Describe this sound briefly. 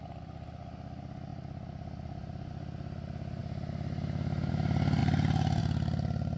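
Motorcycle engines passing through hairpin bends, one bike after another, each note swelling as it nears and rising in pitch as it accelerates out of the bend. The sound changes abruptly several times as one pass cuts to the next.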